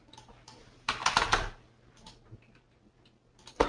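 Computer keyboard typing and clicking, faint: a few scattered clicks, then a short quick run of keystrokes about a second in, and one more click a second later.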